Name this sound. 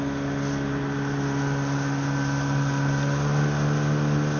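outboard motor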